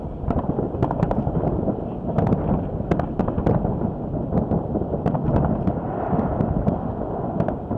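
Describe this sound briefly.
New Year's fireworks display going off in a dense barrage: continuous rumbling booms with many sharp cracks and pops throughout, and cold wind buffeting the microphone.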